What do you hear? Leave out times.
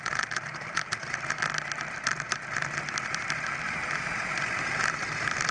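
An ABG (Velo) VAP two-stroke clip-on bicycle engine running steadily under way, with a busy buzz that never lets up. Many small clicks and rattles run through it.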